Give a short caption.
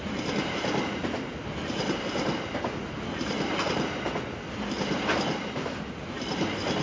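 A diesel-hauled freight train passing close.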